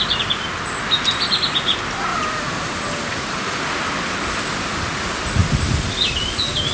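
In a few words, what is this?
bird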